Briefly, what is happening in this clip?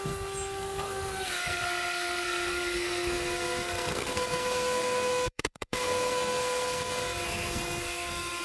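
Forklift engine running under load with a steady whine as its hydraulic mast raises a heavy safe.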